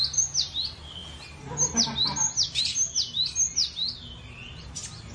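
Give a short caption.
Cinereous tit (glatik batu) singing: repeated phrases of quick, high, downward-slurred whistled notes, four to six to a phrase, with short pauses between phrases, over a low steady hum.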